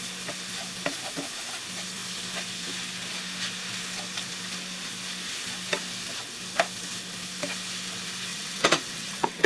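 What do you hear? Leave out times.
Sliced onions with garlic and spices sizzling steadily as they sauté in a non-stick frying pan, stirred now and then with a spatula that scrapes and taps against the pan.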